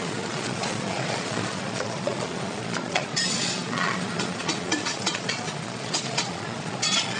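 Metal cooking utensils clinking, tapping and scraping at a scallion pancake griddle, with a few short hissing scrapes over a steady background din.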